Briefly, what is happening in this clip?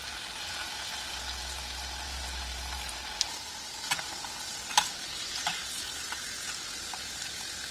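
Potato fries deep-frying in hot oil in a small steel pan.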